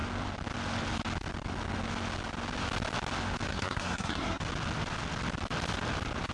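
Motocross bike engine running steadily, half buried under heavy wind rumble, with scattered knocks from riding over sand, picked up by a camera mounted on the rider.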